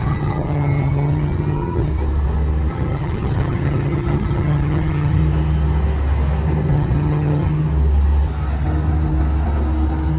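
Corded electric lawnmower running steadily as it is pushed across grass, a loud motor hum that dips briefly about three quarters of the way through.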